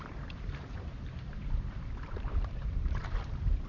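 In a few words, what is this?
water lapping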